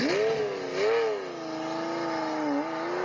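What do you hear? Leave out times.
Ferrari Testarossa's flat-12 engine running steadily.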